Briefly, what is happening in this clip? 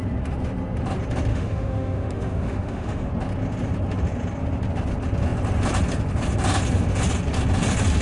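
Cabin sound of an Olectra K7 electric bus on the move.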